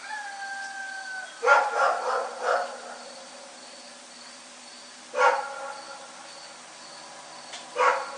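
Dog barking: a drawn-out, slightly falling howl-like whine, then a quick run of about four barks, two single barks a few seconds apart, and another quick run of barks near the end.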